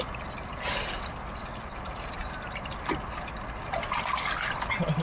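Water trickling steadily from a pipe into a steel basin, with a flurry of small splashes near the end as a crow bathes in a basin of water.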